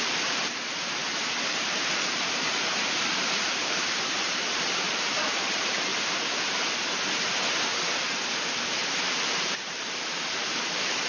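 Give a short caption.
Heavy rain with hail coming down hard, a loud, steady rush of water that holds without a break.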